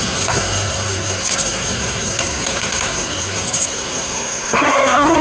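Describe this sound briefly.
Insects trilling steadily at a high pitch, with scattered light crunches of footsteps on dry leaves.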